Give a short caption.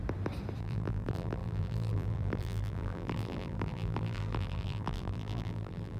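Stylus writing on a tablet's glass screen: irregular light ticks and taps as the pen tip strikes and lifts while handwriting words, over a faint low hum.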